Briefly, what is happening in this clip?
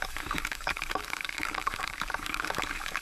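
Waterfall water pouring and splashing right at the microphone, with many sharp taps of drops striking the camera housing.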